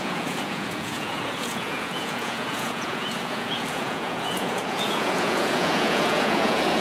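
Outdoor street traffic noise, a steady rushing that grows louder about halfway through as a vehicle comes closer, with a few faint short high chirps early on.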